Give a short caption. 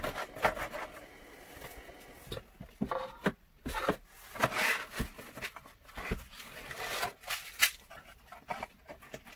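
Cardboard packaging being handled: paperboard box flaps and inserts slid, rubbed and tapped, in a run of irregular scrapes and small clicks.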